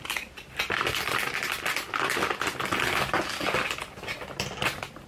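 Rapid clicking and rattling of small plastic pieces and their packaging being handled, busiest from about half a second in until near the end.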